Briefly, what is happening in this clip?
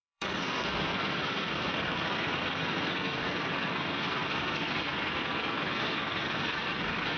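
ACE hydra crane's diesel engine running steadily while it lifts a wrecked tractor.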